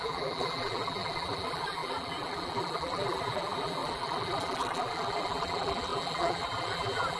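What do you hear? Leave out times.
Steady hiss and hum of the C57 1 steam locomotive standing in steam, with a few thin high whines held steady over it, and a crowd talking.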